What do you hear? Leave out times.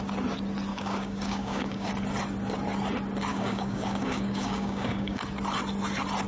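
Freezer frost being scraped, with small crackling, scratching ticks over a steady hum.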